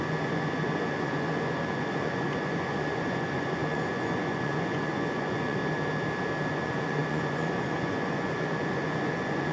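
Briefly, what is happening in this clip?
Steady hum and hiss of a stationary electric train's auxiliary equipment, with a constant high-pitched whine and a low drone that do not change.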